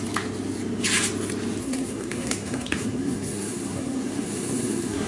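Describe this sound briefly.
Pages of a paperback book being handled and turned, a few short papery rustles over a steady low room hum.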